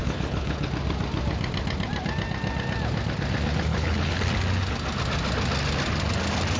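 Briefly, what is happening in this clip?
Tractor engines running as a parade of farm tractors moves past, an International Harvester among them.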